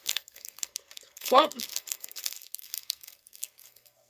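A plastic candy wrapper crinkling as it is handled, in quick irregular crackles.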